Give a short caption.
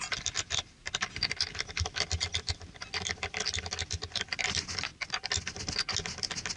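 Light clicks, taps and rattles of steel guitar strings and tuning machines being handled at the headstock while a 12-string acoustic guitar is restrung.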